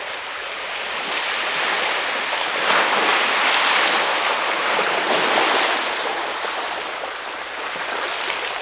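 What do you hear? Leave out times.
Small sea waves lapping and washing onto a rocky shore.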